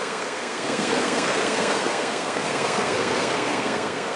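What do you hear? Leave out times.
Small waves breaking and washing up the sand among beach boulders.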